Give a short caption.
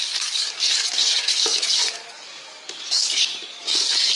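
Steel spoon stirring thick batter in a stainless steel bowl: metal scraping and clinking against the bowl's side.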